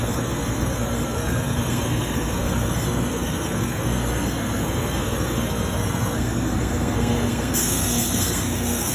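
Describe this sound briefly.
Haas VF-2SS CNC vertical milling machine running with its coolant jet spraying inside the enclosure: a steady, even rush of spray and machine noise.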